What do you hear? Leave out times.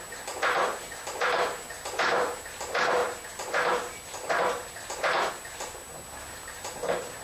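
Beetle's brake pedal pumped over and over to push fluid through while bleeding the brakes.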